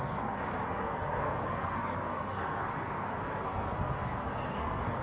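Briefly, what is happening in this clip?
Steady outdoor background noise: wind rumbling on the microphone under a constant hiss, with a few faint, short bird chirps.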